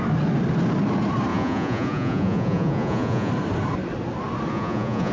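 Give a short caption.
On-board sound of the Lightning Rod wooden roller coaster: a loud, steady rush of wind over the microphone and the train rumbling along the track.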